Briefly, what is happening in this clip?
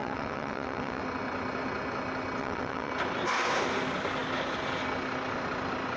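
City bus idling at a stop with a steady engine hum.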